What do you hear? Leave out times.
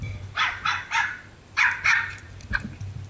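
A small dog, the Pomeranian, barking in short, high yapping barks, about eight in quick groups, the last one the loudest.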